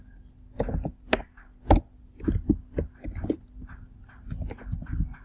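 Computer keyboard typing: irregular single keystrokes, a few sharp louder clacks in the first half, then lighter, fainter taps.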